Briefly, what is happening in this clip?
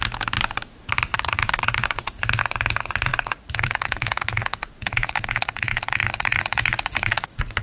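Typing on a Keychron Q1 aluminium mechanical keyboard with factory-lubed Gateron Pro Red linear switches, Cherry Notion PBT dye-sub keycaps and a tape mod: quick runs of key strokes.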